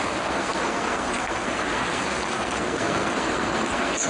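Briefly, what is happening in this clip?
Calm sea washing and trickling gently over shoreline rocks, a steady soft wash of water, with a few faint light clicks.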